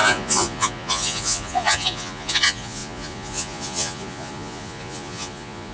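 Metal serving tongs clicking against a steel tray and the fried food, with paper and plastic bags crinkling as they are filled. A flurry of sharp clicks and rustles fills the first three seconds, then only a few faint ones follow.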